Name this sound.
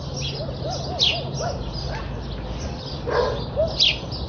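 rooster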